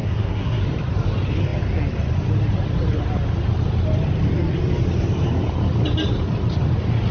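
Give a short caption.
Road traffic on a busy city street: cars and pickup-truck taxis passing one after another at low speed, engines running under a steady hum, with several louder passes.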